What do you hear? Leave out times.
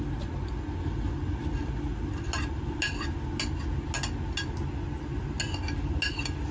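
Gas stove burner running with a steady low rumble under a frying pan.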